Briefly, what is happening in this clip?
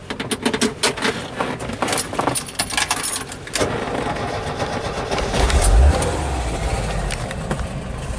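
Clicks and rattles of a seatbelt buckle and keys.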